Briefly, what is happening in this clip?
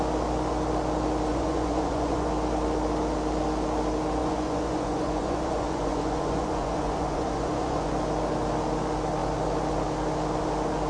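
Diesel locomotive engines running steadily.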